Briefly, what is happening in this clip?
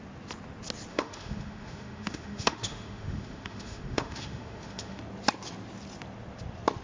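Tennis balls struck with a racket in a hard-court rally.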